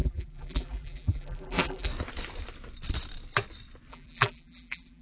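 Steel tape measure being pulled out and handled: a run of sharp clicks and rattles from the blade and its case, dying down near the end.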